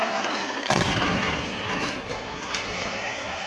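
Airstrike explosion on a building about half a second in: a sudden deep boom followed by a long rumble that slowly fades, with people's voices around it.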